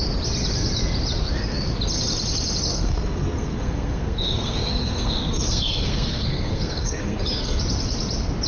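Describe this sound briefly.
Small birds singing continuously, with overlapping high chirps and rapid trills, over a steady low background rumble.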